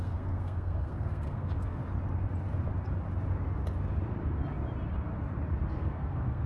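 Steady low rumble of city background noise, with a few faint clicks.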